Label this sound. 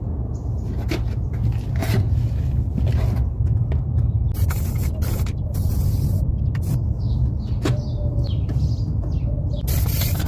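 spray can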